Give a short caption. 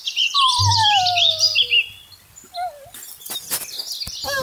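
Small birds chirping and twittering in repeated bursts of quick high notes.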